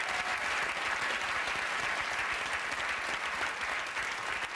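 Studio audience applauding, a dense steady clapping that eases off slightly near the end.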